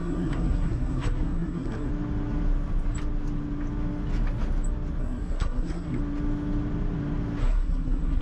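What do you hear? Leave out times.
Volvo excavator's hydraulic breaker hammering into the concrete pavement, a rapid, steady pounding over the machine's engine running steadily, with scattered sharp clicks.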